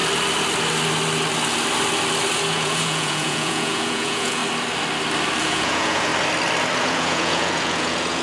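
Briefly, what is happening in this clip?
Scag Cheetah zero-turn riding mower running steadily at mowing speed, its blades cutting thick grass.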